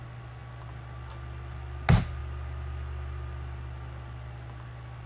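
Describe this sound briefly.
Computer mouse clicking: a few faint clicks.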